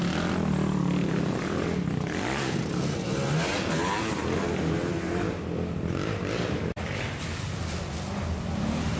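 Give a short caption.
Racing ATV engines revving hard as several quads pass close one after another, the engine note rising and falling with each pass.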